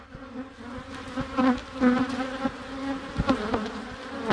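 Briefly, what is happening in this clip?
Honey bees buzzing around an open hive: a steady hum, with single bees flying close past the microphone, their pitch rising and falling as they pass. There are a few sharp taps.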